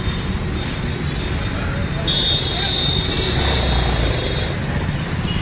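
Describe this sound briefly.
Busy city street traffic: a steady rumble of motorbike and car engines passing close by.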